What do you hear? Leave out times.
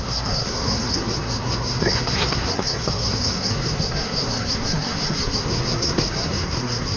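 Cicadas buzzing in a steady, rapidly pulsing high drone.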